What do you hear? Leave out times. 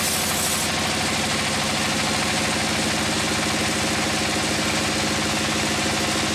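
Sawmill band saw machinery running with a steady engine-like drone.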